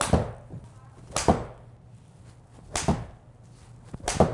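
Four golf shots with an iron in an indoor hitting bay, each a sharp crack of clubface on ball followed closely by a second knock as the ball hits the simulator screen, spaced about a second and a half apart.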